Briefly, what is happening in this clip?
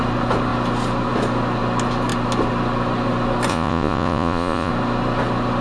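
Microwave oven running with a steady hum while heating a small CRT.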